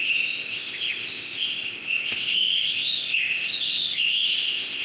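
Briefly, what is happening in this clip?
Several songbirds singing at once: a steady chorus of overlapping high songs, chirps and rapid trills.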